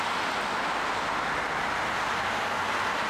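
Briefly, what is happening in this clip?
Jet airliner engines at close range.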